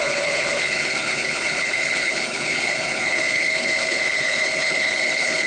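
Rikon 10-305 benchtop bandsaw with a 4 TPI blade running and cutting through a thick block of laminated wood, a steady whine over the noise of the cut.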